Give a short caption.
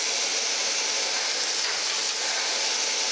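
Surface grinder's wheel grinding the top face of a straight edge in a light pass of about half a thousandth, with spray-mist coolant: a steady even hiss.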